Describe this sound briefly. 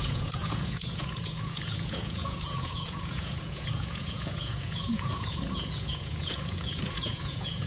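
Outdoor ambience.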